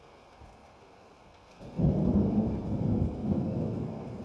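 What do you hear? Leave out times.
Heavy rain falling steadily.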